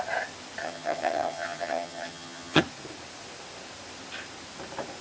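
Small metal clicks and a scratchy rattle as a lathe chuck jaw is oiled and handled, then one sharp knock about two and a half seconds in, with a few light ticks as the jaw is offered up to the three-jaw chuck.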